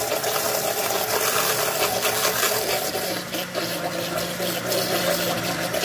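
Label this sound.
blender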